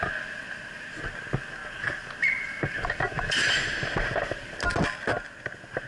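Irregular knocks and clatter of hockey sticks, skates and gear banging against the rink's dasher boards, densest and loudest in the middle, over a steady high background hum.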